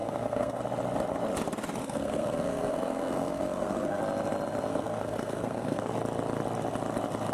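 Homemade prototype rotary engine running on a test stand, its speed slowly rising and falling. There is one sharp click about one and a half seconds in.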